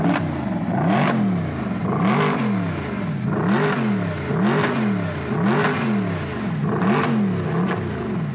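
Mercedes-AMG SLS's naturally aspirated 6.2-litre V8 revved while parked: about eight quick throttle blips, roughly one a second, each rising and falling in pitch, with a sharp crack near the top of each rev.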